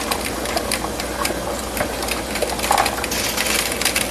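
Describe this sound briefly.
Hardened caramel crackling with many small ticks as cool coconut flan custard is poured onto it from a blender jar into a metal bundt pan, over the steady sound of the liquid pouring.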